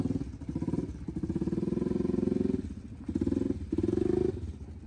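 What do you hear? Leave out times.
ATV (quad bike) engines running at idle, revved in repeated short swells.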